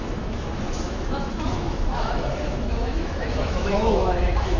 Soundscapes > Urban
Out of Subway, into edge of Times Square
Leaving the subway and exiting the subway station at the edge of Times Square in New York.